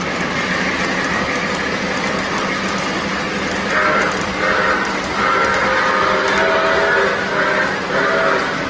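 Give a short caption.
Lionel O-gauge Polar Express model train running on the track with a steady rumble. The steam locomotive's whistle sounds in several short blasts.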